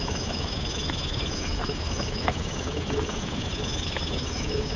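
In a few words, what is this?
crickets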